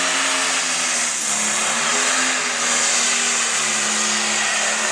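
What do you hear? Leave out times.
Turbocharged diesel engine of a 10,000 lb John Deere pro stock pulling tractor at full throttle under load, pulling the sled.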